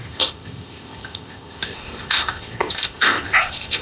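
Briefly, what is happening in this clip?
Scattered light clicks and knocks of a carbon road wheel and tubeless tire being handled and turned by hand to spread sealant inside.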